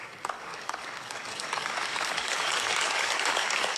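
Audience applauding: it starts faint and builds steadily louder over the few seconds.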